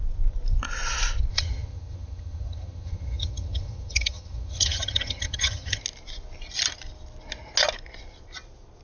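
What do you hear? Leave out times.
Small plastic parts bag being handled and torn open: crinkling rustles in short bursts, with a few sharp clicks. A low wind rumble sits on the microphone underneath.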